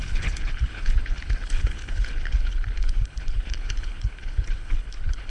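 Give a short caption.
Mountain bike riding fast down a rough dirt forest trail: tyres rolling over roots and stones, with frequent knocks and rattles from the bike and a heavy low rumble as it bumps along.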